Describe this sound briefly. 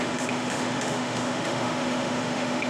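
Steady electrical hum of a kitchen appliance.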